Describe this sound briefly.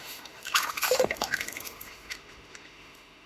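Pool water splashing and sloshing as a hand moves toy cars through it.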